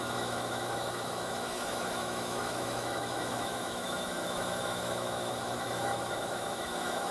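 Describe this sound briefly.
Old bench buffer's electric motor running steadily with a hum and whirr, its buffing wheel spinning while a small nickel-plated screw is held against it for polishing.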